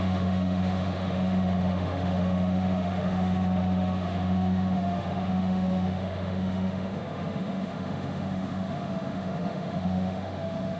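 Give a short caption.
Kubota DC70 combine harvester's diesel engine running steadily at a constant pitch while it harvests rice.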